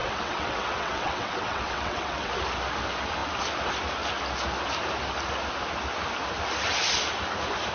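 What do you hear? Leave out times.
Steady rush of river water.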